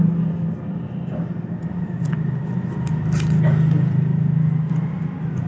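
Paper wrapper of a double-edge razor blade being unfolded and crinkled by hand, giving a few light crackles over a steady low hum.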